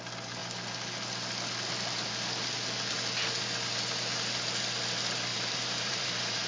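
Home-built 2x72 belt grinder driven by a treadmill motor, winding up to speed under its variable-speed control and then running steadily. A constant motor hum sits under the hiss of the abrasive belt running over the wheels.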